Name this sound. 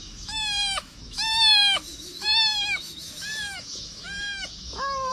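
cat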